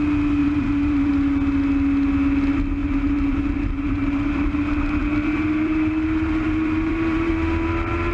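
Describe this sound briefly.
Onboard sound of a racing motorcycle ridden hard on track. The engine's note stays loud and steady, rising and falling with the throttle.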